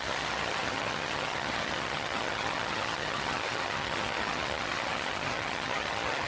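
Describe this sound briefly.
Steady rush of the Spree river running over its rocky bed, an even hiss of moving water.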